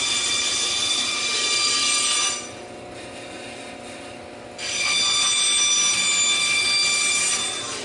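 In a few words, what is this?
bandsaw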